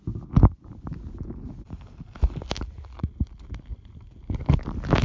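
Slime being kneaded and pressed around a phone that is recording from inside it: muffled, irregular squelches, knocks and rubbing right on the phone's microphone over a low rumble, louder about four and a half seconds in.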